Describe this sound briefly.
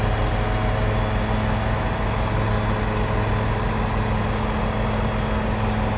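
Fire truck's diesel engine running steadily under load, driving the hydraulics of its 22-metre aerial platform as the boom moves, with a steady mechanical hum.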